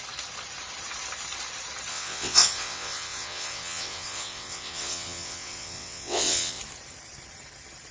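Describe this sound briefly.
Chopped potatoes, chorizo and vegetables sizzling gently in oil in a pot over low heat, a steady soft hiss. A few sharp knocks and clinks against the pot break in.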